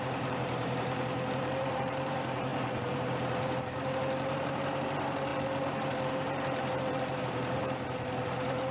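Massey Ferguson tractor engine running steadily as the tractor drives, heard close up from the driver's seat, with a steady whine over the engine note.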